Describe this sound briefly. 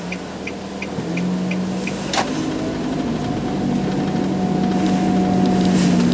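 A car's engine heard from inside as the car pulls away and gathers speed, the sound slowly growing louder.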